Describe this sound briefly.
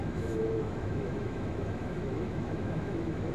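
Bus heard from inside its cabin: the engine running with a steady low rumble and cabin noise.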